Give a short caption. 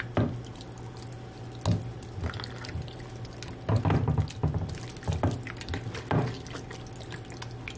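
Wet squelching and smacking of hands rubbing an oily garlic-and-sofrito marinade into a raw whole chicken in a glass baking dish, in irregular bursts, over a steady low hum.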